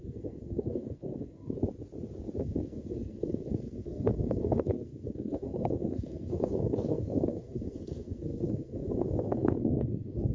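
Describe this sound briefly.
Gusty wind buffeting the microphone.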